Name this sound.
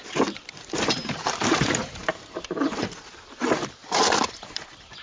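debris handling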